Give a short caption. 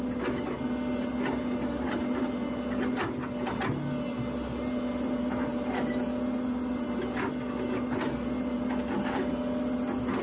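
Excavator running under a work test: its freshly rebuilt Isuzu 4JJ diesel engine and hydraulic pump give a steady tone, with irregular clicks and knocks as the boom and bucket are worked.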